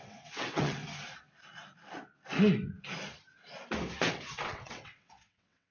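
A broken wooden window frame clattering and knocking as it shifts and topples over on a concrete floor, in three rough bursts about a second and a half apart.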